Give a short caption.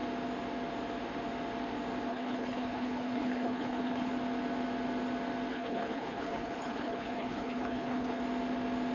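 Steady low electrical hum over faint hiss.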